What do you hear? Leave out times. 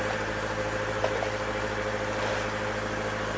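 A fishing boat's engine running steadily.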